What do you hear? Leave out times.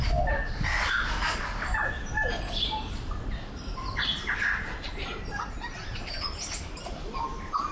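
Tui singing: a varied, broken run of short whistled notes, chirps and sharp clicks.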